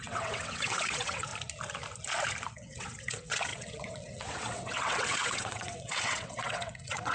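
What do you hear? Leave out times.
Shallow muddy water splashing and trickling as a bamboo-framed push net and hands are worked through it, with frequent short, irregular splashes.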